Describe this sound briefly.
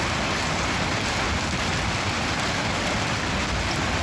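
Heavy rain falling steadily in a downpour.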